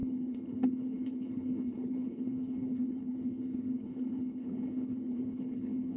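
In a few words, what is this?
hammer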